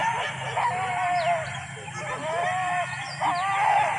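Hunting dogs yelping and baying during a chase, a string of wavering, drawn-out cries.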